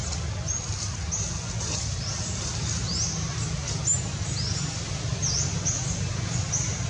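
Short, high-pitched squeaky animal calls, each a quick bend in pitch, repeated one or two times a second over a steady low rumble.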